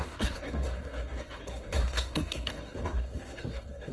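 German Shepherd puppies panting, with scattered light taps and soft knocks.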